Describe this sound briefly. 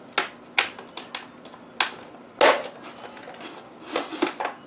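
Plastic snap-fit hooks of a Samsung SyncMaster LCD monitor's case popping loose as the front bezel is pried off the back cover: irregular sharp clicks and snaps.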